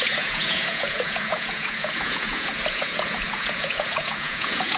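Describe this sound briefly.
A Jackall Pompadour Jr. topwater crawler lure being reeled across calm pond water, making faint, irregular gurgling splashes on the surface.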